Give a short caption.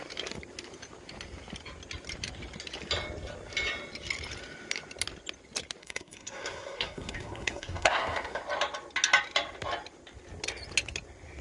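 Scattered clicks, clinks and rustling of hand tools, cables and climbing gear being handled, with low rumbles now and then.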